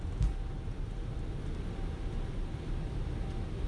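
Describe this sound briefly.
Boeing 777F take-off roll heard from the flight deck: twin GE90 engines at take-off thrust and the wheels on the runway give a heavy, steady low rumble, with a faint steady whine over it.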